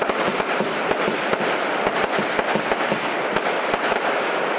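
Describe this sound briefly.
Lesli Signature Show 216-shot, 25 mm compound firework battery firing: a dense, rapid stream of launches and bursting bangs with crackle.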